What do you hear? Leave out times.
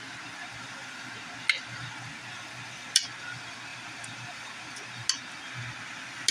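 A cooking utensil stirring soup in a non-stick frying pan, clinking and tapping against the pan now and then.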